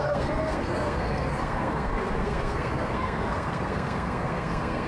Trida miru, Pardubice, Česko - Trida miru
Recorded as part of the graduation work on sound perception.